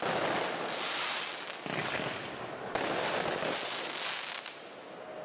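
Fireworks finale: aerial shells bursting in repeated waves of dense crackling, with one sharp bang a little past two and a half seconds in, then dying away near the end.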